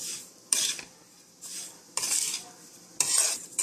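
Steel spoon scraping and stirring a dry, grainy mix of roasted semolina, coconut and sugar around a wide pan, in about five strokes.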